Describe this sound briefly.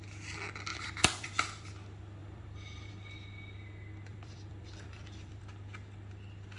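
Hands handling a phone and its box packaging: scattered rustles, scrapes and small clicks.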